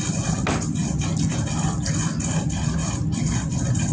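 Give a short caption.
A toddler eating corn on the cob over a steady low background hum, with a few short sharp clicks of eating and handling the cob.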